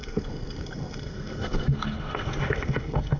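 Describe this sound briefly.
Underwater water noise picked up by a camera in its housing.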